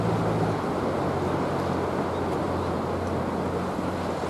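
A low, steady engine drone, dropping slightly in pitch about a second in, over wind and sea noise.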